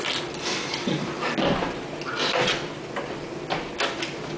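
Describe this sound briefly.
Watermelon being eaten fast: irregular wet slurps and chewing of juicy slices, with a few sharp clicks and knocks from the plates.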